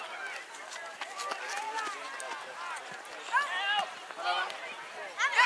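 Shouting voices across an outdoor soccer field, several short overlapping calls from players and onlookers, with a louder, high-pitched burst of shouting near the end.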